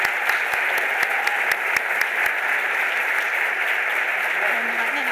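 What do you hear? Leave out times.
Sustained audience applause.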